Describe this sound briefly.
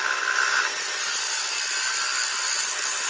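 A bowl gouge cutting the tenon off the bottom of a cherry bowl spinning on a wood lathe.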